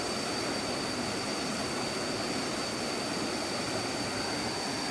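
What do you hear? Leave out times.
Shallow forest stream rushing steadily over rocks and small cascades. A thin, steady high whine sits over the water throughout.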